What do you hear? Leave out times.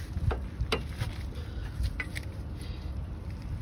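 About half a dozen light, irregular clicks and taps of metal brake parts and tools being handled, as a greased brake pad is worked into place, over a low background rumble.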